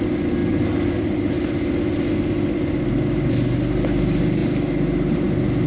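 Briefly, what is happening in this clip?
Pressure-washer spray hitting a pickup's tailgate and bumper and water pouring off into the wash pit, over a steady low hum.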